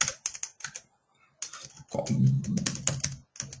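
Typing on a computer keyboard: quick runs of key clicks, with a pause of about half a second about a second in, then a denser run of typing.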